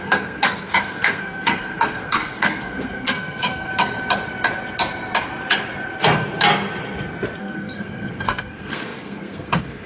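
Sharp, regular mechanical ticking, about three clicks a second, that stops about six seconds in, followed by a few scattered clicks.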